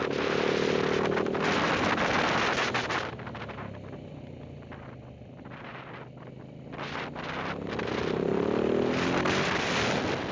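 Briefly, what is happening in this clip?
Onboard sound of an Aprilia motorcycle engine on a track lap. The revs climb through the gears and drop away for the corners, several times over.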